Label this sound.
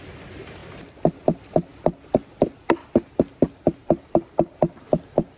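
cleaver chopping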